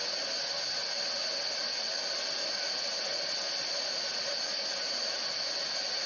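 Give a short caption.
Pressurised gas hissing steadily at a rocket cold-flow test rig, with a constant high whistle over the hiss.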